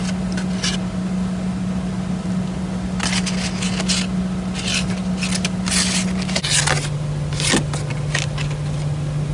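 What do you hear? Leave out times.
Paper craft pieces being handled.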